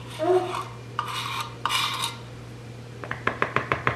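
A plastic measuring spoon scraped twice across the rim of a baking powder can to level it, then a quick run of light taps as the spoon is knocked against a plastic mixing bowl to empty it.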